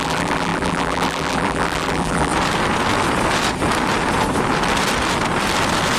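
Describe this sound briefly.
Strong wind buffeting the microphone, held out of a moving passenger train at speed. Under it is the steady running noise of the coaches on the track.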